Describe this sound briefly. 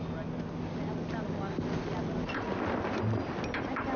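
Mostly people talking.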